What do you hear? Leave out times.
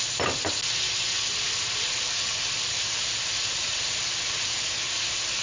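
Food sizzling steadily in a hot frying pan as it is stir-fried.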